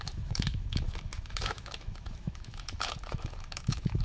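Plastic wrapper of a trading-card booster pack crinkling and tearing as it is opened by hand, with irregular crackles throughout.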